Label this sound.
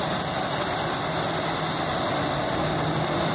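jet engine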